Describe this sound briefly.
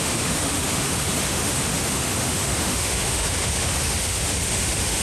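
Steady rushing of a waterfall, white water cascading fast over rocks. The level shifts slightly a few times.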